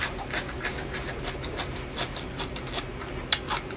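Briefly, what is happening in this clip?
Close-up eating sounds: chewing with many scattered wet mouth clicks and smacks at irregular intervals over a steady low hum.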